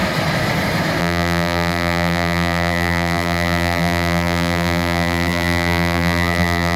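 Tracked rice combine harvester running as it harvests: a steady engine drone with a thin, constant whine above it.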